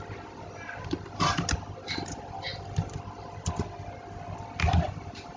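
Scattered computer mouse and keyboard clicks, a handful of short sharp taps with the loudest near the end, over a faint steady hum.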